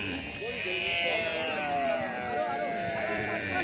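Several cattle mooing and bawling, their drawn-out calls overlapping one another.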